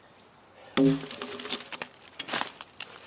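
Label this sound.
wood knocks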